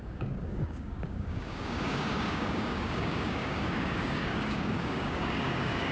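Outdoor city-street ambience with a low traffic rumble. About a second in it gives way to a louder steady rushing noise that holds until it cuts off abruptly at the end.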